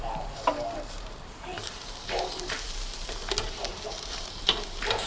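Skewered meat sizzling on a hot round metal pan over a grill, with occasional sharp clicks as the metal skewers are turned.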